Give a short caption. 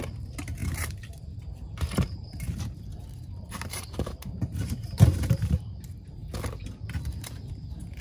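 Irregular clicks and knocks of kitchen tongs handling pieces of crispy fried chicken and setting them on a tray.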